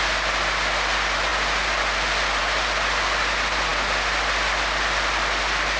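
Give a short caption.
A waterfall pouring down a rock face into a pool, giving a steady, even rushing of water.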